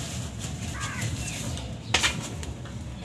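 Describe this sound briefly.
Straw fire burning in a clay stove under an iron wok.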